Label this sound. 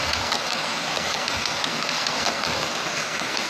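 model train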